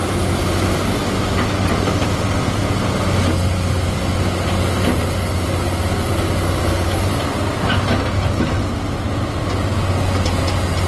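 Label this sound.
excavator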